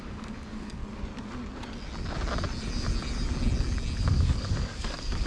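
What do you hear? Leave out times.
Yeti SB150 mountain bike rolling along a dry dirt singletrack: tyre noise on the dirt with gusty wind rumble on the microphone, and short rattles from the bike over bumps.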